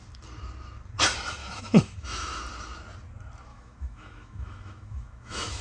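A person's heavy breath sounds close to the microphone: an exhale about a second in, a short hum of the voice, and another exhale near the end, over a low rumble.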